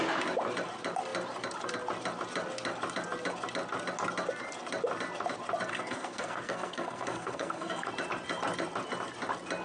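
A wooden spoon stirring fast in a stainless steel pot, beating egg into hot butter and brown sugar syrup: a quick, rapid run of knocks and scrapes against the pot's sides and bottom, with a sharper knock right at the start.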